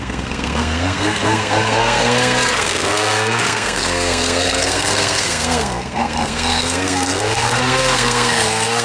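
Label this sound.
brushcutter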